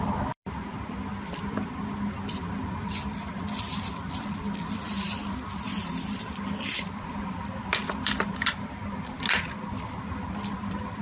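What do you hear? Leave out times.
Hands stretching and folding white fluffy slime, with many small sticky clicks over a steady low hum.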